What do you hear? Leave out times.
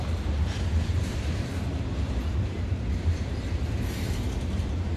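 Double-stack intermodal freight train rolling past close by: a loud, steady low rumble of the cars with the clickety-clack of wheels over rail joints.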